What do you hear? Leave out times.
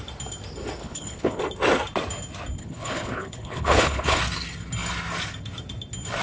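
Large woven bamboo drying tray scraping and knocking against tile and granite steps as it is dragged, in several short rough scrapes.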